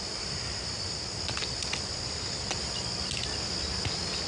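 Insects chirring steadily in a high, even drone, with a few faint light clicks scattered through it.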